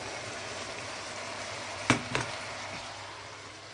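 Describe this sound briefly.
Eggplant filling sizzling steadily in a steel pot on the hob.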